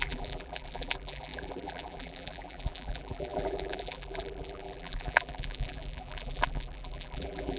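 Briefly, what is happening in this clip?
Underwater ambience heard through a waterproof camera housing.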